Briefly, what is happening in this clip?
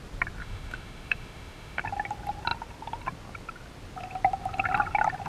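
Water heard through a submerged GoPro.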